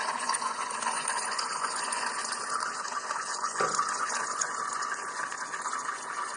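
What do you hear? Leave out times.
Steady trickling and bubbling of liquid at a rakia still with a copper condenser coil, where freshly distilled rakia runs out of the spout cup.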